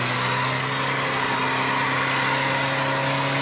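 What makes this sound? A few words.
car engine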